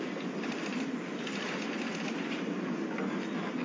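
Steady low room hum with a few faint, short clicks.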